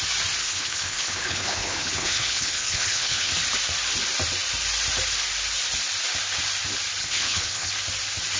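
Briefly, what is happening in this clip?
Onion and peppers frying in olive oil in a pan, with stirring.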